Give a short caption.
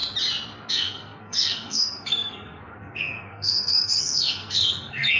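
Caged oriental magpie-robins (kacer) singing: rapid, varied strings of sharp notes and whistles, pausing briefly a few times.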